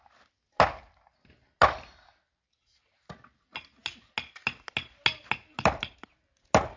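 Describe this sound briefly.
Dry fire fuel being broken up by hand and knocked against the ground: a quick run of sharp cracks and thuds.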